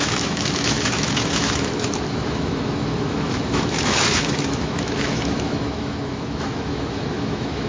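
A plastic bag of dry rice vermicelli crinkling while the brittle noodles crackle and snap as they are pushed into a pot of boiling broth. The crackling comes in clusters, loudest about four seconds in, over a steady hum.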